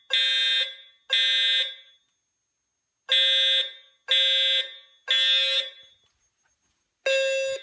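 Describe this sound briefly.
Fire alarm horns sounding the temporal-three evacuation pattern.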